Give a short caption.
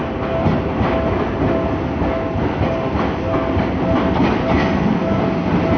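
Seibu 2000-series electric commuter train pulling into the platform: the running noise builds and its wheels click over the rail joints.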